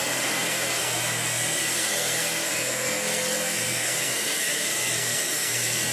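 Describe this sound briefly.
Syma S103 toy RC helicopter's small electric motors and spinning rotors, whining steadily in flight. The pitch rises and falls a little now and then.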